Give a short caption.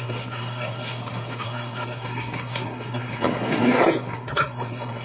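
Metal spoon stirring a liquid vinegar-and-mustard dressing in a small ceramic bowl, scraping and clinking against the sides.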